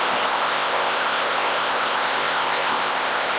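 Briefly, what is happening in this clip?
Running water of a mountain river, a steady rush.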